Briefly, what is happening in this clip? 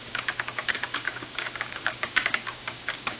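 Typing on a computer keyboard: quick, irregular runs of key clicks with brief pauses between words.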